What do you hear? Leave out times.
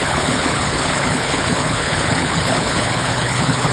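Small waterfall: creek water spilling over a mossy rock ledge and splashing into the shallow pool below, a continuous, even rush of falling water.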